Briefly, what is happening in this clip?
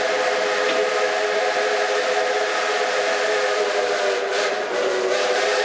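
Steam locomotive whistle blowing one long, held blast of several steady notes over the running noise of the train.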